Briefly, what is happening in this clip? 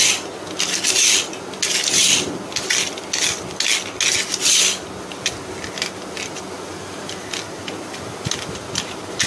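Clear plastic bag crinkling and rustling in irregular bursts as small plastic toy cars are pulled out of it.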